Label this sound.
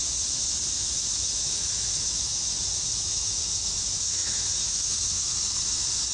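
insects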